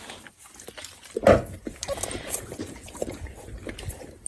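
Eleven-day-old Dalmatian puppies making small squeaks, grunts and stirring noises, with one short, louder sound about one and a half seconds in.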